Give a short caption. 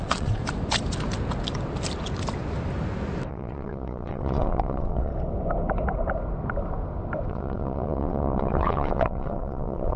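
Wind buffeting an action camera's microphone over surf washing on rocks.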